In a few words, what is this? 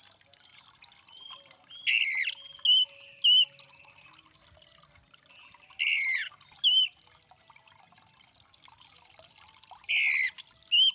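thrush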